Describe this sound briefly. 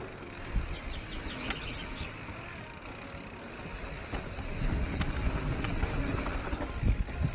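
Radon Swoop enduro mountain bike riding down a dirt singletrack: a steady rumble of tyres over dirt and roots, with scattered sharp clacks from the bike.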